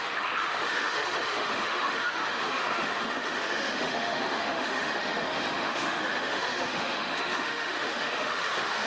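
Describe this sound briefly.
Freight train of tank cars and covered hoppers rolling past at a steady speed, its steel wheels running on the rails with a loud, even noise that does not let up.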